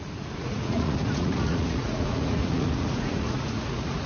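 Heavy rain falling in a thunderstorm, a steady hiss, with a low rumble swelling in about a second in.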